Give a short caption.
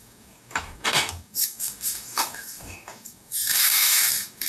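Diamond painting by hand: resin drills rattling in a plastic tray and the clear plastic cover film rustling, in short bursts with pauses between.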